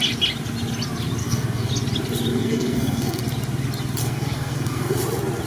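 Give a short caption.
Birds chirping, short scattered calls, over a steady low hum.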